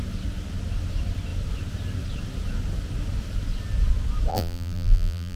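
A golf club swung through the air twice, near the start and about four seconds in, each a brief whoosh. A steady low hum runs underneath.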